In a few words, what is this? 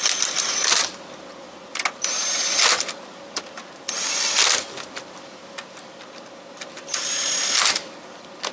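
ratchet wrench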